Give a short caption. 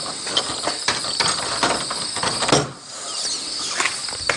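Knocks, scrapes and clatter of a garage door panel being handled, lifted and set into place.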